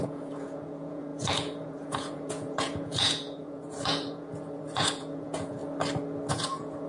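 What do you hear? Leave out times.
Kitchen knife cutting a red bell pepper on a wooden cutting board.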